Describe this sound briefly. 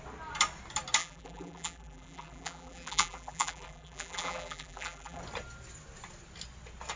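Irregular clicks, knocks and short scrapes from the metal and plastic parts of a new RYU miter saw being handled by hand while its stiff head lock is worked free.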